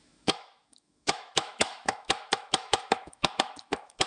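Knife chopping on a plastic chopping board: one chop about half a second in, then a quick run of chops, about five a second, from just over a second in.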